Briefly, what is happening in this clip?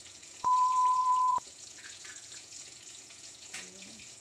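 Water boiling in a large steel pot, a steady hiss.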